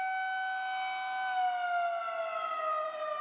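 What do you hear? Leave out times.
Federal Signal 2001-130 rotating electromechanical warning siren sounding a steady alert tone, its loudness swelling and fading as the horn turns.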